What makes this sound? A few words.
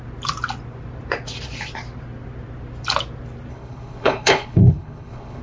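water splash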